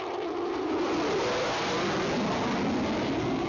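Jet noise from an F-16 Fighting Falcon passing low in a banked turn: a loud, rushing roar that swells about half a second in. A droning pitch in it sinks and then climbs again as the jet goes by.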